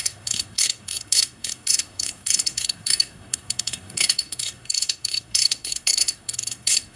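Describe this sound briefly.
Ratchet-driven steam cylinder lubricator for a miniature live steam locomotive, worked by hand.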